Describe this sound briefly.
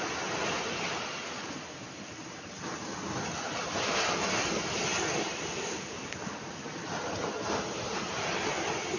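Small sea waves breaking and washing up a dark sand-and-gravel beach.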